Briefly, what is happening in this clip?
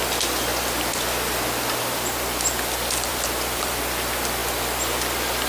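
Black-backed woodpecker pecking and flaking bark off a tree trunk.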